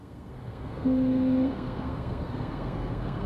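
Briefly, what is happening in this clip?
Experimental sound-art tape recording: after a brief dropout, a steady noisy rumble begins.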